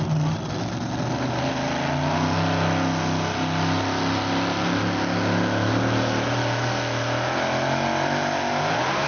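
Supercharged, open-header engine of a mini modified pulling tractor running hard at high, fairly steady revs under full load while pulling the sled.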